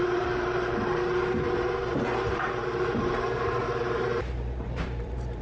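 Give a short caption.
Handheld immersion blender running steadily in a pot of tomato sauce, its motor pitch dipping briefly a few times.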